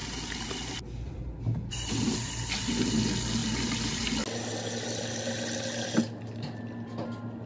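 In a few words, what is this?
water tap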